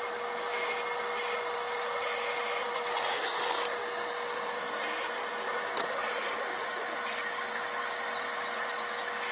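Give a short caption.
Light handling of a balsa-wood model airplane frame, faint rubbing and small clicks of the thin sticks, over a steady hiss and constant hum.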